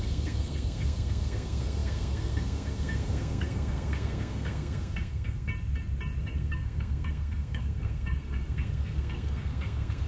Fishing Boat with surfing boy and mum, Lamma Island